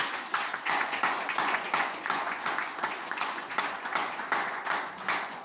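Audience applauding, with many hands clapping. The applause starts suddenly and fades out near the end.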